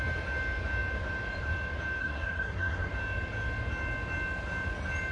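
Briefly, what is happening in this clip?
Distant freight train rumbling low and steady as it moves away down the line.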